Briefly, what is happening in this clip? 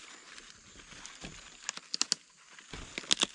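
Leafy greens being picked by hand: the leaves rustle and crackle.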